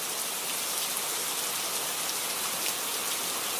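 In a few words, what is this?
rain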